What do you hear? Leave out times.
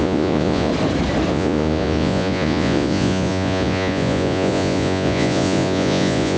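A long mixed freight train of covered hoppers, tank cars and containers rolling steadily past, its wheels clattering over the rails, with brief high squeals from the wheels now and then.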